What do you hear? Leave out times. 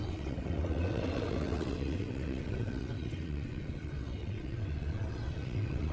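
Double-stack intermodal freight train's well cars rolling past at close range: a steady, loud rumble of steel wheels on the rails.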